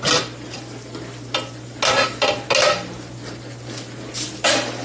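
The lid of a speckled enamelware stockpot being handled and lifted off: about five sharp clanks and knocks of metal on metal, some ringing briefly, the loudest a little under three seconds in.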